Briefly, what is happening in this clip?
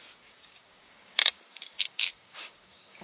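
Steady high-pitched drone of insects calling.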